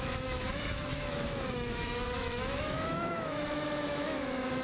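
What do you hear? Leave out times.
Six Tiger MN1806 2300kv brushless motors driving GemFan 5x3 two-blade propellers on a hexacopter in flight, recorded from a camera on the craft.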